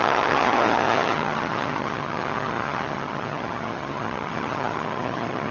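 Steady rushing noise of a vehicle in motion, a little louder in the first second and a half.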